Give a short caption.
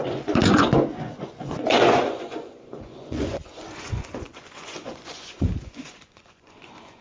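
Unpacking: a cardboard box being opened and pulled about, a clear plastic bag rustling and crinkling as it is stripped off an electric radiator heater, with a few sharp knocks and thumps as the parts are handled.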